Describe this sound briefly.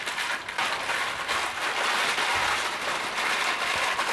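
Small clear plastic bag crinkling and rustling as it is handled and opened, with scattered sharp crackles.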